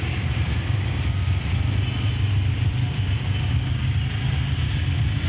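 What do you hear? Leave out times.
Steady low rumble of slow, congested city road traffic heard from a vehicle: engine and road noise with no distinct single event.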